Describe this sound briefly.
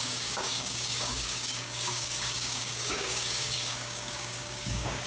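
Bathroom sink faucet running steadily while hands are washed under the stream, with a few soft splashes.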